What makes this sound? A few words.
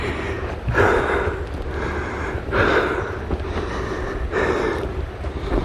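breathing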